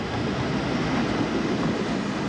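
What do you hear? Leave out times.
A diesel freight locomotive approaching and passing.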